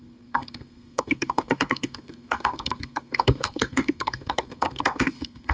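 Typing on a computer keyboard: one keystroke about half a second in, then a quick, steady run of key clicks.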